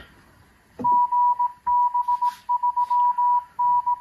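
A repeater's Morse code identification coming through a Yaesu FTM-500D transceiver's speaker: one steady beep keyed in short and long marks, starting about a second in, after a brief rush of noise at the start.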